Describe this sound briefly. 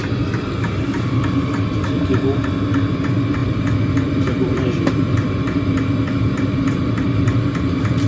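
HCALORY diesel heater running: its fuel pump ticks at an even pace over the steady hum of the blower fan.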